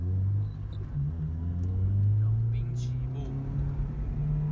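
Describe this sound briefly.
Acura RSX Type S (DC5) K20A 2.0-litre four-cylinder with an aftermarket exhaust, heard from inside the cabin while driving.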